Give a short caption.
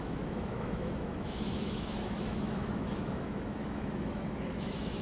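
R32 subway train standing at the platform with its doors open, giving a steady low hum, with two bursts of hissing.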